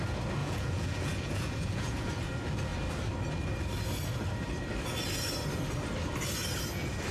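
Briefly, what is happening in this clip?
Freight train wagons rolling past at steady speed: a continuous low rumble of wheels on rail, with bursts of high-pitched wheel squeal several times along the train.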